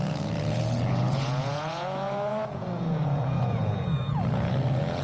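Demolition derby car engines running and revving. The pitch climbs over a couple of seconds, drops, then rises and falls again as the cars accelerate and back off. A thin high squeal comes briefly past the middle.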